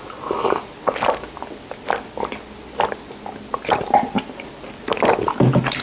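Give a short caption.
A person biting into and chewing a Krispy Kreme caramel waffle doughnut topped with chopped almonds, an unbroken run of small irregular crunches and mouth clicks.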